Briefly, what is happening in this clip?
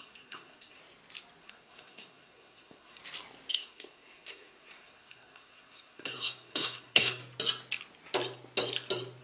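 Two metal forks clinking and scraping on a ceramic plate while instant noodles are twirled and lifted, in clusters of sharp clicks with short quieter gaps, along with close-up eating sounds as noodles are slurped and chewed.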